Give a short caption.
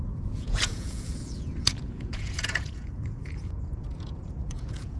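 Spinning reel being wound and a soft plastic lure brought in and handled, with several sharp clicks and knocks over a low steady rumble.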